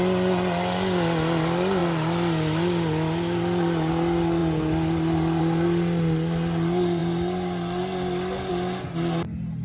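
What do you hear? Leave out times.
Off-road vehicle's engine revving hard.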